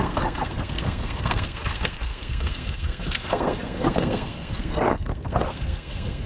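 Wind buffeting the camera microphone over the rolling and rattling of a Specialized Demo downhill mountain bike's tyres on a dirt trail at speed, with scattered clattering knocks from the bumps.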